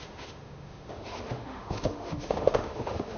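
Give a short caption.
Cardboard box and its packing being handled.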